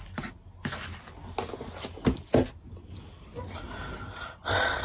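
Small clicks and handling sounds at a dining table, with a sharp knock about two seconds in, then a breathy sigh near the end.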